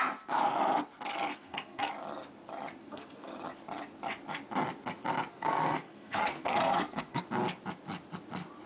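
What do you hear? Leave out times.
Small dogs growling in a tug-of-war over a rope toy.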